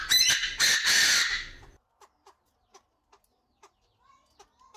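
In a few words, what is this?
francolin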